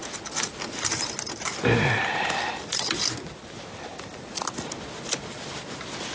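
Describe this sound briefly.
Gloved hands twisting and working wire around a tree trunk to fasten a plastic marten trap box: scattered sharp clicks, scrapes and light metallic jingling.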